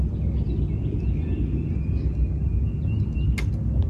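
Lakeshore outdoor ambience: a low, steady rumble with faint bird chirps, and one sharp click about three seconds in.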